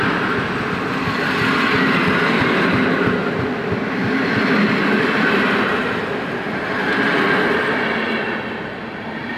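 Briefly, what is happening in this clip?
EU07 electric locomotive and its passenger coaches running past.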